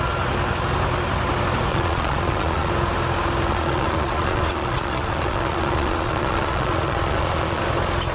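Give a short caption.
Fordson County crawler bulldozer's engine running steadily while the machine pushes soil with its front blade, with scattered light clicks over the engine sound.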